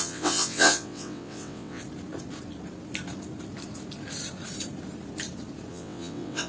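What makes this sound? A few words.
spoon on plate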